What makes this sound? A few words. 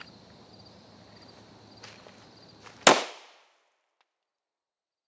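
gunshot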